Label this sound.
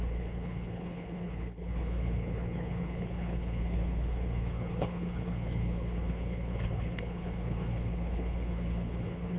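machine hum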